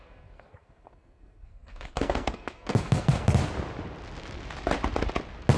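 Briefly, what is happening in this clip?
Luigi Di Matteo professional fireworks display.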